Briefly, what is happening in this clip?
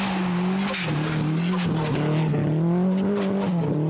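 Subaru rally cars being driven hard on a snowy track. The engines rev up and down constantly as the throttle is worked through slides and gear changes.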